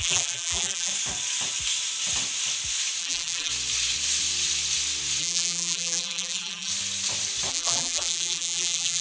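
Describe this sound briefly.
Beef strips sizzling as they fry in hot oil in a non-stick wok, with a steady hiss.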